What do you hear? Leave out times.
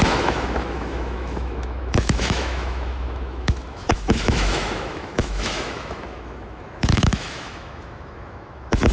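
Consumer aerial fireworks firing: about ten sharp bangs at uneven intervals, some in quick clusters, several trailing off in a crackling hiss.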